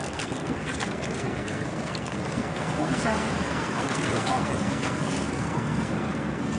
Broadway, New York, NY, USA - Street Vendors at Canal Street
Sound of various street vendors and clients in Canal Street, NY.
United States, 16 May 2021, 13:30